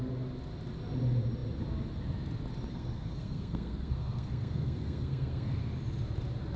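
A steady low rumble runs throughout, with faint, indistinct murmured voices over it near the start.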